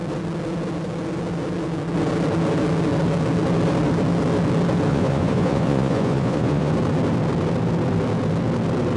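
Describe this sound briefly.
Space Shuttle Columbia's solid rocket boosters and main engines during ascent.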